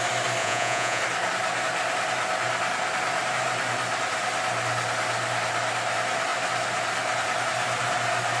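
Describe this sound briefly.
Electric belt sanding machine running, its abrasive belt grinding and polishing the edge of a glass sheet held against it: a steady hum with a steady hiss over it.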